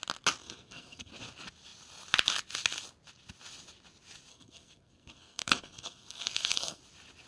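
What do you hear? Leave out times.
Dry, unsoaked floral foam crushed and broken apart in gloved hands.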